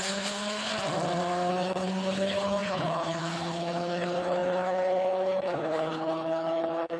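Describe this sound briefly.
Volkswagen Polo rally car engine accelerating hard. Its pitch climbs through each gear and drops at each of several quick upshifts.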